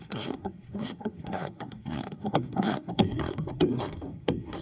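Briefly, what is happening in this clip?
Hand tools working on metal as a bolt is put back into the knotter assembly of an Oliver 720 baler.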